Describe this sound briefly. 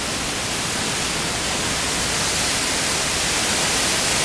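Seawater surging and churning into a rocky sea cave.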